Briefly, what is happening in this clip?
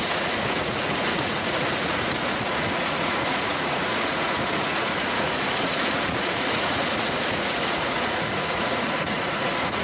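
Steady engine noise: an even rush with faint steady whining tones running through it and no bangs or shots.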